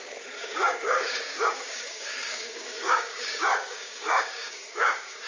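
A dog barking repeatedly, about eight short barks at uneven intervals, over a steady fainter hum.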